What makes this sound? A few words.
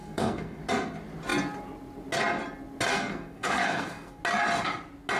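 digging bar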